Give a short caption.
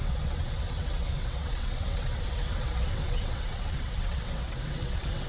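Wind rumbling on the microphone of a bike-mounted action camera while riding.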